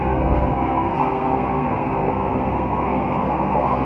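Industrial woodworking machine running steadily as a board feeds through it, a continuous hum of several tones with no distinct knocks or breaks.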